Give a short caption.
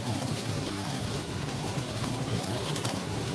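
Steady road noise from inside a car on a rain-soaked highway: tyres hissing through standing water mixed with rain falling on the windshield and body.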